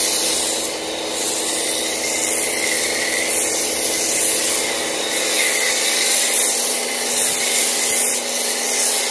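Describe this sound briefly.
Car-washing sounds on a car's bodywork: a loud, steady spray.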